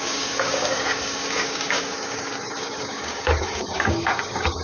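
Chopped garlic sizzling in hot sunflower oil in a stainless steel frying pan, a steady hiss, with a few sharp knocks of a utensil against the pan as it is stirred in, the loudest about three and a half seconds in.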